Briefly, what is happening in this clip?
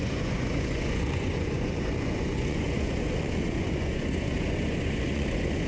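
Go-kart engine running at racing speed, mixed with heavy wind rush on the onboard camera's microphone, as a steady, loud noise.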